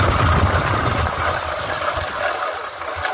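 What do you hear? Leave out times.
A vehicle's engine running with heavy wind rush on the microphone while driving along the road.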